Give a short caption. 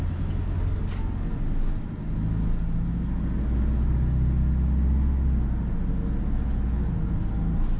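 Hino Poncho small bus's diesel engine running as the bus drives, heard from inside the cabin at the front.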